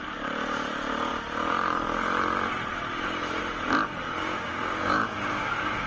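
Enduro motorcycle engine running as the bike is ridden off-road, with two short knocks about four and five seconds in.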